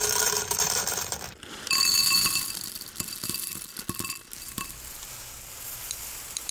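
Dry cat food kibble pouring into a pet bowl: a hiss of pouring, then a rattle of pieces clinking against the bowl with a ringing tone, and three last sharp clinks near the end.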